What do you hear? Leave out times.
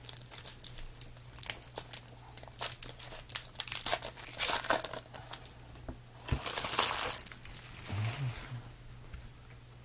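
2020 Topps Heritage baseball card packs being torn open and their wrappers crinkled by hand, in irregular bursts of crinkling, over a steady low hum.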